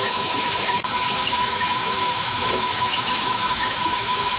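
Kitchen faucet running steadily into a stainless steel sink, the stream splashing over a smoked turkey wing being rinsed under it. The sound cuts out for a moment about a second in.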